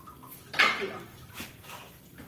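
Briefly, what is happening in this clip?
Potting soil mixed with crushed charcoal being stirred and scooped on a concrete floor: a few short gritty scrapes and rustles of a small ladle and hands working into the heap.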